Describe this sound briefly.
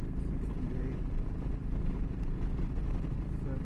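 Yamaha V Star 1300's V-twin engine running steadily at a highway cruise of about 70 mph in fifth gear, under a steady rush of wind turbulence and road noise.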